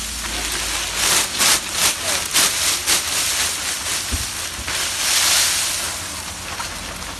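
Dried Indian bay leaves (tejpatta) pouring out of a woven plastic sack onto a plastic sheet, rustling and crackling, with the sack crinkling. A run of crackly bursts in the first few seconds, a soft thud about four seconds in, then a longer hiss of leaves sliding out.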